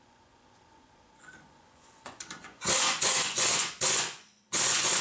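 Pneumatic impact wrench hammering in short bursts, snugging the nut on the ball-joint pinch bolt at a VW Golf's front steering knuckle. A few light clicks come first, then two rapid runs of hammering start about halfway through.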